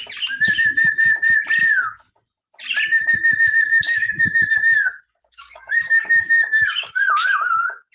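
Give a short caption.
Caged small pet parrots calling.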